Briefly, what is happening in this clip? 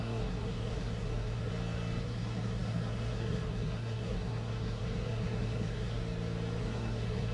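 Race car engine heard from inside the cabin, running at a steady, unchanging pitch at a constant low speed, with road and wind noise.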